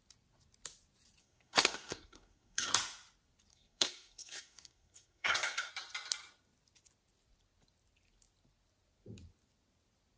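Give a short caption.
Thick glossy slime being handled and squeezed: sticky clicks and squelches.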